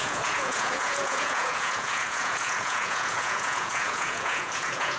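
Audience applauding: a steady patter of many hands clapping that dies away near the end.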